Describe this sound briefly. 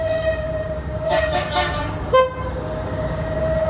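Small diesel shunting locomotives running past with their engines rumbling, sounding their horns again and again.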